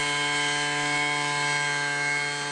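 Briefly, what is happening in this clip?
Gas leaf blower engine and fan driving an RC plane at full throttle on its takeoff run: a loud, steady high-pitched whine.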